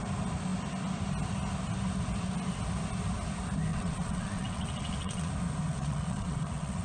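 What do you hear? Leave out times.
Steady low rumble of outdoor background noise, with a faint steady high whine above it.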